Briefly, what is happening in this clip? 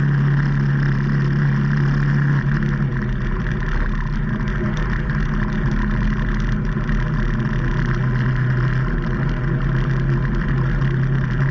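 Can-Am Maverick Trail 800 side-by-side's Rotax V-twin engine running steadily under way, its pitch dipping and rising a few times as the throttle changes.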